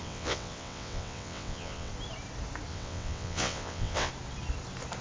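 Softball smacking into a catcher's mitt: one sharp smack about half a second in, then two louder smacks about half a second apart past the middle as the catcher reaches high for a pitch, and a fainter one near the end.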